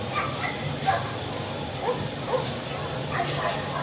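A dog giving several short, faint barks and yips, spread over a few seconds.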